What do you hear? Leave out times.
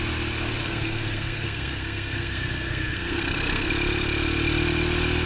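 X19 super pocket bike's small engine running as it is ridden, its pitch rising and falling several times with the throttle.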